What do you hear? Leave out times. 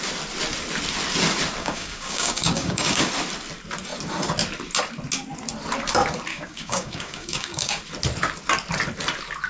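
Hands rinsing and working raw meat in a bowl of water.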